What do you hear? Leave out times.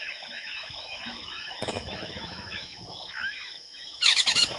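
Evening bush chorus at a waterhole: a steady high insect drone under dense, overlapping chirps and calls of birds and frogs.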